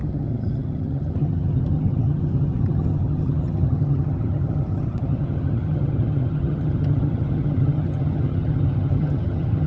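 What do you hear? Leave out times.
Steady low rumble of an Intercape coach's engine and road noise heard from inside the cabin.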